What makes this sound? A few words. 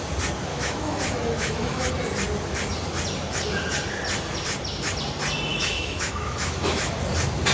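scissors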